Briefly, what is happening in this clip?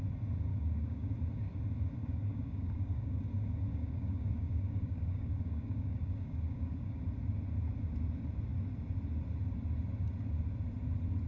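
Steady low cabin rumble of a Southwest Boeing 737-800 in flight on descent, its CFM56-7B engines and the airflow heard inside the passenger cabin at a window seat.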